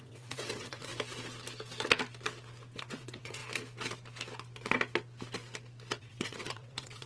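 Paper banknotes and a paper envelope rustling and crinkling as folded bills are handled and put into the envelope, with many short crinkles and light clicks, over a steady low hum.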